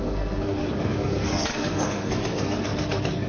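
A steady mechanical hum, with a fast run of even clicks a little past halfway.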